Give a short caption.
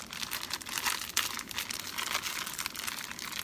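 Plastic zip-top bag crinkling as hands squish and knead the flour-and-water paint paste inside it, an irregular crackle throughout.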